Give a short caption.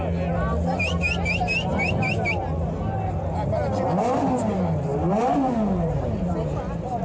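Sports car engines idling over crowd chatter.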